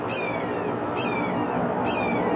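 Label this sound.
hawk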